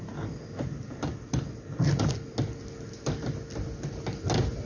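Irregular knocks and light rattles of a wire-mesh trap as a dove moves and flaps against it, with one louder knock about four and a half seconds in.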